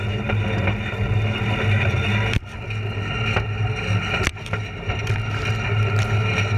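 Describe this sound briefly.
Tractor with a PTO-driven WeedZapper generator running through a weedy soybean field.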